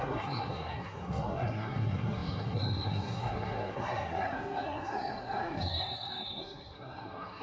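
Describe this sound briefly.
Basketball game on a gym's hardwood court: the ball dribbling and bouncing on the floor in repeated thuds, among the shouts of players and spectators, echoing in the large hall.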